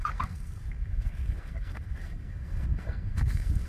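Wind rumbling on the microphone throughout, with a brief high-pitched vocal squeal right at the start.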